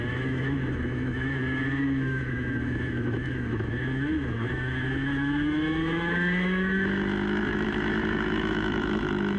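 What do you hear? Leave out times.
Racing kart engine heard onboard at full race pace, its pitch climbing as it revs out along the straights and dropping back off into the corners, several times over.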